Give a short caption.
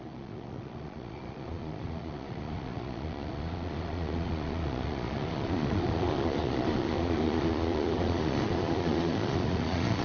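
Freightliner Class 66 diesel locomotive 66415 approaching and running through with a train of empty binliner container wagons.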